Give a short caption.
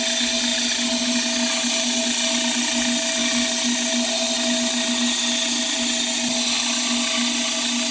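Small benchtop band saw running at speed, a steady motor hum with a high hiss, as its narrow blade cuts a long, gentle curve through a pine board.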